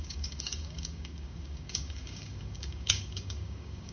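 Plastic parts of a Transformers action figure clicking and rattling as they are twisted and pushed into place, with one sharp click about three seconds in, over a steady low hum.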